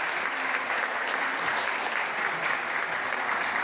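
Audience applauding, a dense patter of many hands clapping, easing off slightly near the end.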